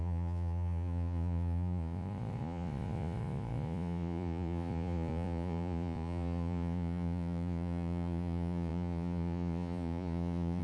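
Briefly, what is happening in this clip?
Piper Warrior's four-cylinder Lycoming engine and propeller heard from inside the cabin. It runs at a steady low power.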